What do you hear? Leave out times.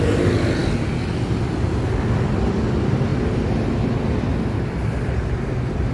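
Road traffic: car and city-bus engines running in slow traffic.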